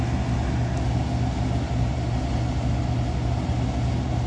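Steady low machine hum with no change in pitch or level.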